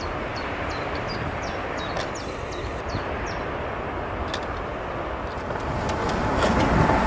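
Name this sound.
jet engine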